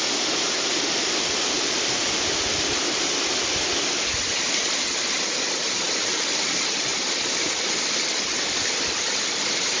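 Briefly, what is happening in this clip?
Kuzalan Waterfall: many thin streams of water falling and splashing down a mossy rock face, a steady rush of water, its flow low in a dry year.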